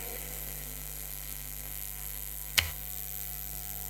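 Steady electrical mains hum from the stage sound system between items, with one short click about three seconds in.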